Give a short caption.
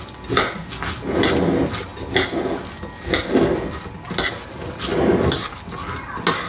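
A hand squishing and kneading wet dolma filling of raw rice, chopped vegetables and tomato paste in a large bowl.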